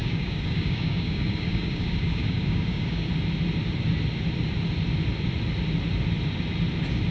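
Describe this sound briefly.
Steady low roar of an airliner cabin on approach to landing: jet engine and airflow noise heard from inside the cabin, unchanging throughout, with a faint steady hum above it.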